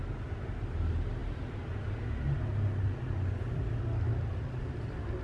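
Steady low rumble with a faint even hiss over it, without any distinct knock, splash or call.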